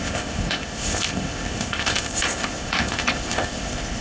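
A handful of short, sharp knocks and clacks as ammunition packing tubes are handled, the loudest about two and a half seconds in, over a steady low rumble.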